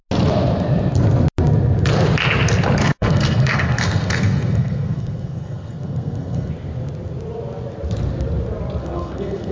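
Players' voices calling and shouting in a large, echoing indoor football hall, busiest in the first half, over a steady low rumble with occasional thuds. The audio cuts out briefly three times near the start.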